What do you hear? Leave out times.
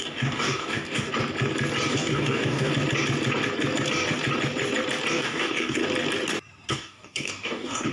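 Sewing machine running fast and steady as it stitches a seam.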